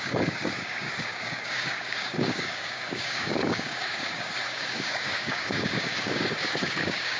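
Wind buffeting the microphone in irregular gusts over a steady rushing hiss.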